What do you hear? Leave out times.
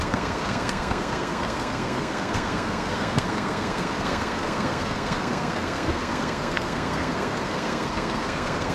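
Steady rushing noise of river water, with the light scuffs of footsteps on the wet, leaf-covered trail.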